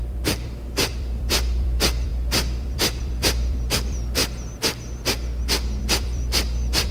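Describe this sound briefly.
Kapalabhati breathing.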